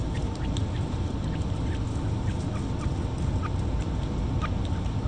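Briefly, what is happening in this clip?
Young chicks giving short, thin peeps, a dozen or so scattered through, over a steady low rumble.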